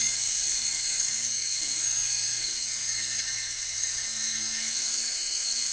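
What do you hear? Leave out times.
Small electric motors of a toy coaxial remote-control helicopter whining at a high pitch as it flies, the pitch rising and falling slightly as it goes.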